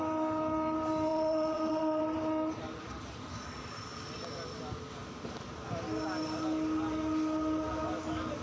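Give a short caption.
Passenger train running on its rails with wheels clattering, its horn sounding three long blasts.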